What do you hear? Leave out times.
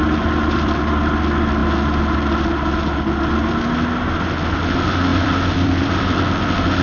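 Motor of a camera-carrying model aircraft running steadily in flight, heard up close from on board with rushing air.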